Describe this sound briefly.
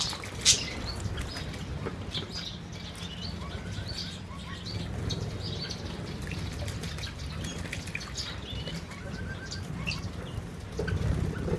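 Small cage birds bathing in a shallow dish of water: fluttering wings and splashing, with many short chirps.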